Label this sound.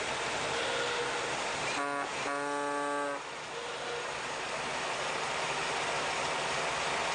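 car horn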